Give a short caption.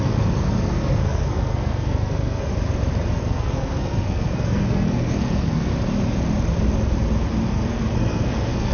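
Motorcycle riding slowly in city traffic: a steady mix of engine, road and wind noise with a low rumble.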